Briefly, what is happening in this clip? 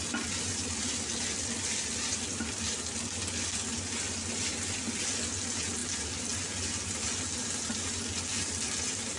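Sliced meat and vegetables sizzling steadily as they stir-fry in a nonstick wok, with a wooden spatula scraping and stirring through them and tapping the pan sharply a few times.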